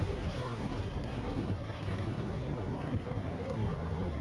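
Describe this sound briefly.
Tornado-strength wind and driving rain beating on a car, heard from inside the cabin: a loud, steady rushing with a few short, sharp knocks.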